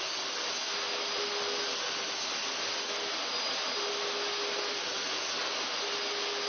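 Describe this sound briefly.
Table saw running and cutting wood fed by a push block: a loud, steady rush with a faint hum that wavers and breaks up during the cut.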